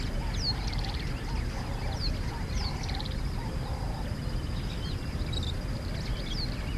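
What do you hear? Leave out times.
Birds calling in the open, many short, high chirps repeated throughout, over a steady low background rumble.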